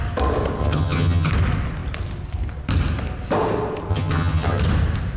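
Basketballs bouncing on a hardwood gym floor: irregular dribbling thuds about one or two a second, each echoing in the gym.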